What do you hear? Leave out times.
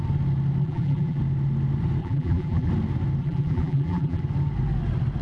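Motorcycle engine running at a steady cruise inside a road tunnel.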